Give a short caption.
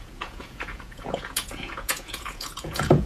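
Close-up biting and chewing of a braised, sauce-coated meat roll.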